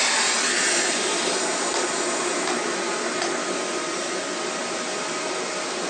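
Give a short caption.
Vacuum cleaner running steadily, its floor head pushed over carpet.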